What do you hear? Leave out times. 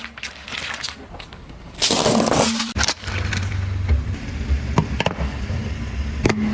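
A series of cracks and crunches as objects are crushed under a car's tyres. Between them comes a low rumble of the tyre rolling over pavement.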